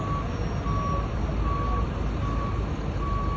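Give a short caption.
Tractor-trailer backing up.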